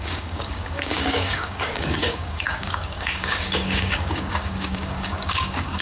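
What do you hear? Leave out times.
Close-miked chewing and biting of braised eggplant and chicken, with many short, sharp mouth clicks and smacks at irregular intervals.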